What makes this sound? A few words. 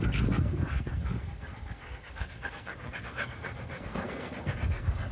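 dog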